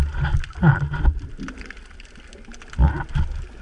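Snorkeler's breathing through a snorkel, heard muffled through an underwater camera housing along with water rushing past it. It comes in short bursts of rushing noise: at the start, about a second in, and again about three seconds in.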